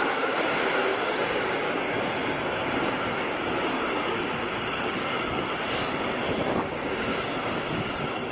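Long freight train of container and tank-container wagons passing close by at speed, its wheels running steadily over the rails; the sound falls away near the end as the last wagon goes by.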